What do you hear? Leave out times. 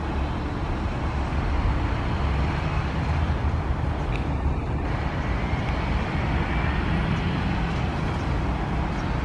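Tasrail TR class diesel locomotive TR10 and its train of cement hopper wagons passing with a steady low rumble.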